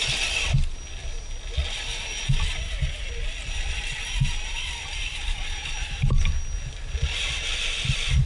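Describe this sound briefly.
Scale RC crawler's electric motor and gears whirring in short throttle bursts as the truck climbs over rocks.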